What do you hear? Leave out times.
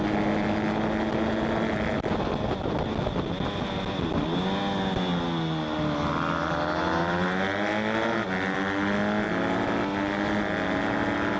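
Motorcycle engine at speed, heard from on board, its revs climbing as it accelerates and dropping away as it slows, several times over.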